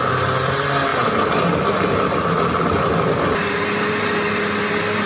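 Countertop Oster blender motor running steadily at speed, puréeing roasted tomatoes and chiles with water into a salsa. Near the end it is switched off and the motor winds down with a falling pitch.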